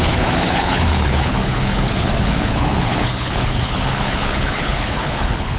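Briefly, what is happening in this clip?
Busy city intersection traffic: engines of cars, jeepneys, motorcycles and a motorcycle tricycle running past in a steady rumble.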